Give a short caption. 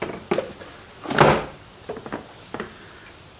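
Scattered clicks and knocks of a motorcycle battery being handled and fitted into the frame.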